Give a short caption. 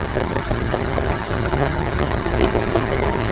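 Steady heavy rain pattering on surfaces.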